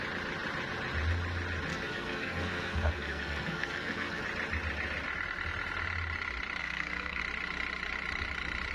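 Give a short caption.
Stationary engine of a band sawmill running steadily, driving the saw through belts and pulleys, with a steady high whine over the engine's low pulsing.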